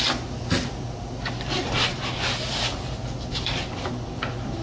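Handling noise from a rifle and its parts being moved around in a padded soft rifle case: a few scattered light knocks and rustles, the sharpest just after the start and again under a second in.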